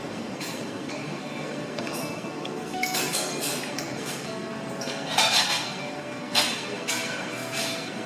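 Steady background hum of a café, with a few short clinks and rustles from handling on the table, as the fruit bar is lifted out of its glass of crushed ice; the loudest come just past the middle.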